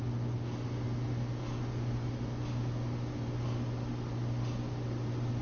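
Steady low machine hum, with faint ticks about once a second.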